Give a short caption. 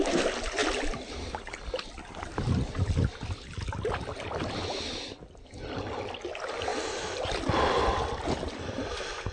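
A person breathing hard in irregular gasps, with water trickling and splashing and a low rumble of wind or handling noise.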